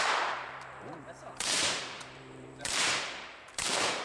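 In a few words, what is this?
suppressed pistol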